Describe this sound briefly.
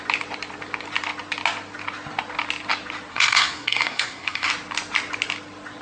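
Plastic gears of a clockwork toy tractor's mechanism clicking irregularly as they are worked by hand.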